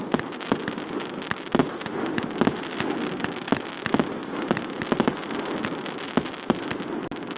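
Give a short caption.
A 30 mm, 100-shot category 4 firework battery firing continuously.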